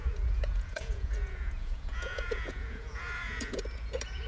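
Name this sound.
bird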